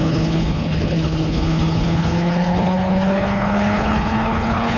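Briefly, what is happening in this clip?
Triumph Street Triple 675R's three-cylinder engine through an altered exhaust, pulling under acceleration. The note climbs in pitch and drops sharply several times as the gears change.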